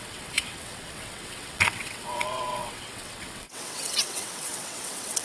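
A kick scooter and its rider hitting a concrete skatepark bowl in a crash: one sharp clatter about one and a half seconds in, followed by a short wavering cry. Otherwise faint background hiss.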